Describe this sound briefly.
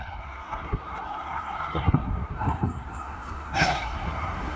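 Renfe S-130 train sounding a long horn blast as it approaches.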